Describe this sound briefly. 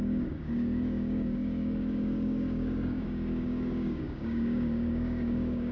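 CFMoto ATV engine running steadily under way.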